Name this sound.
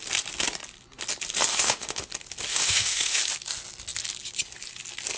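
foil wrapper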